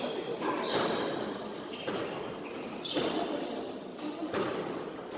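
Squash rally: the rubber ball cracking off racquets and the court walls in a string of sharp hits, with rubber-soled court shoes squeaking on the wooden floor between the shots.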